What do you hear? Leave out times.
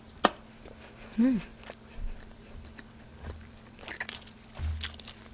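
Close-miked chewing of a mouthful of braised chicken (jjimdak).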